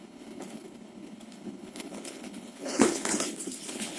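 Small clear plastic packets rustling and crinkling as they are handled, starting about three seconds in after a few faint ticks.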